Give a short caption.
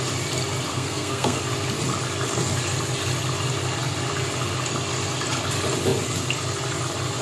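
Hot oil sizzling and bubbling steadily as rice turon (glutinous-rice rolls in spring roll wrappers) deep-fry in a pot, with a few light knocks of a wooden spatula as the rolls are turned.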